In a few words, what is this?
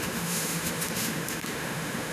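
room tone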